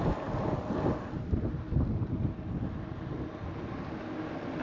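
Wind buffeting the microphone while riding a bicycle, gusty and strongest in the first two seconds, then easing to a steadier rush.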